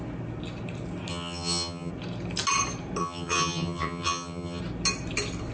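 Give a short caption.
Metal fork clinking and scraping against a glass bowl of fried cabbage: a few sharp clinks.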